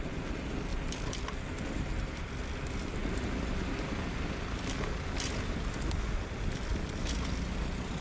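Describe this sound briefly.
Continuous road and traffic noise heard while riding a scooter along city streets, with a steady rumble and many short sharp clicks and knocks.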